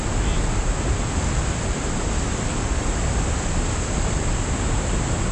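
Steady rushing of a waterfall and a fast, rocky river of white water, with a heavy low rumble underneath.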